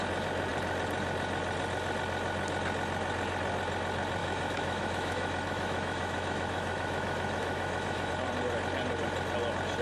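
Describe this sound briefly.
Fire engine running steadily at idle, with people talking faintly underneath.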